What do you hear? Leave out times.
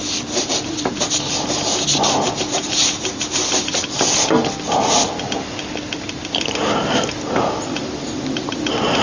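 Paintbrush scrubbing and stroking across watercolour paper in irregular short scratchy strokes, with a faint steady hum underneath.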